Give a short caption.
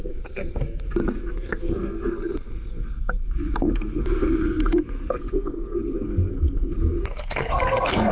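Muffled underwater gurgling and bubbling picked up by a microphone under the sea surface as swimmers kick and stir the water past it.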